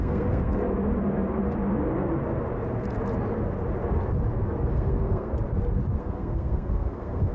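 F-16 fighter jet's engine noise as the aircraft climbs away: a loud, deep rumble that turns duller about four seconds in as the jet draws off.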